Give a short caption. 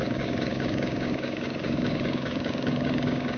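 Kubota RT155 power tiller's single-cylinder diesel engine chugging steadily under load as it hauls a loaded rice trailer through mud.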